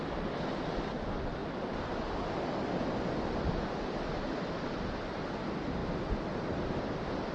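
Surf washing onto the beach with wind on the microphone: a steady rush of noise.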